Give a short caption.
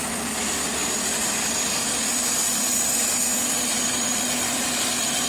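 4YL-5 combine harvester running under load while cutting and threshing sorghum: a steady, loud drone of its 160-horsepower Yuchai diesel engine and threshing machinery.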